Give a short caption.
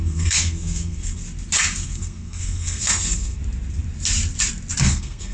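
Plastic-wrapped prepaid SIM card packs handled and set down on a desk.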